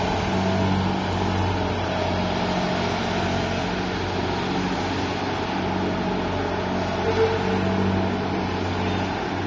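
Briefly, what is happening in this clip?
Diesel engine of a ship-mounted grab crane running with a steady low drone that swells and eases as it works.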